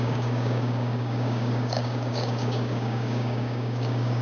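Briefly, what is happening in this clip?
Soft wet cutting and scraping of a flexible boning knife drawn along the bones of a salmon as it is filleted, over a steady low hum.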